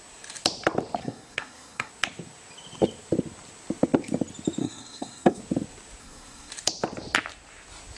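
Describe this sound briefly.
A capuchin monkey pounding a palm nut with a heavy stone on a wooden log: repeated sharp knocks of stone on nut and wood, with scraping and dry-leaf rustling between strikes.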